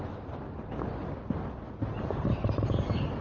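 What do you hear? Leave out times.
Footsteps walking at an even pace on a garden path.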